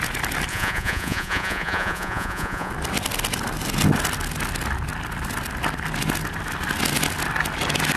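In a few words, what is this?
slime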